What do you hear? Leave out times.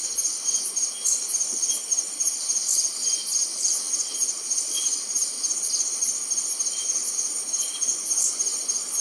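Night chorus of crickets and other insects trilling steadily in dense, high-pitched pulses.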